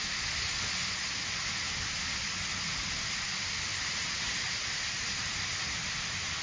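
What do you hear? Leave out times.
Steady rushing of a waterfall and white water tumbling over rocks into a plunge pool, with an uneven low rumble underneath.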